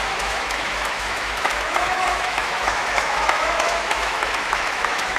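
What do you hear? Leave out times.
A concert-hall audience applauding steadily.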